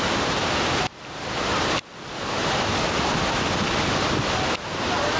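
Hogenakkal Falls on the Kaveri River: a steady loud rush of white water pouring over rock ledges. The level drops sharply three times and swells back within about a second each time.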